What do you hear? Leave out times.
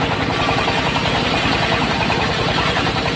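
A single-cylinder diesel engine runs steadily, driving a circular saw blade that rips through teak planks.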